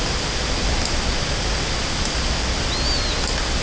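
A few faint, short computer mouse clicks over a low, steady hum, as the mouse is used to drag and resize a shape on screen.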